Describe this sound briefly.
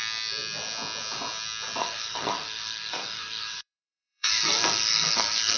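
Electric hair clipper buzzing steadily as it trims hair at the side of the head.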